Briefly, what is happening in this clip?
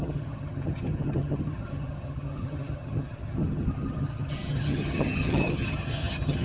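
A string of loaded gondola rail cars rolling slowly.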